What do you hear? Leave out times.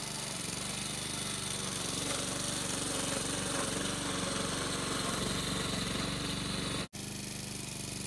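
Gas-powered walk-behind lawn mower engine running steadily while being pushed through tall grass.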